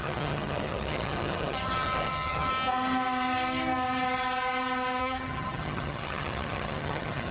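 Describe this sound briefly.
Lorry air horns sounding as trucks drive past.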